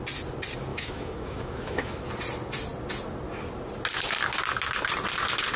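Aerosol can of self-etching primer spraying in short hissing bursts, several in quick succession. About four seconds in, a busier, louder crackling rattle takes over.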